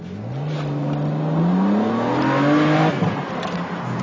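BMW Z4 sDrive35i's 3.0-litre twin-turbo straight-six accelerating, its note rising steadily for nearly three seconds, then falling back to a lower, steady pitch about three seconds in.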